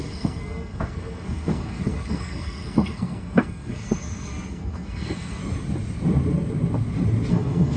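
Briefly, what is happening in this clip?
Rumble of a Sprinter commuter train running on the rails, heard from inside the carriage.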